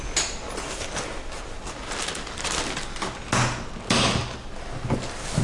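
Paper rustling as an envelope of banknotes is handled, then two sharp knocks about half a second apart.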